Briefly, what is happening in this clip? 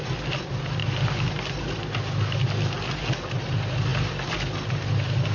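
Concrete mixer running steadily: a constant low motor hum under continuous rattling noise with frequent small knocks.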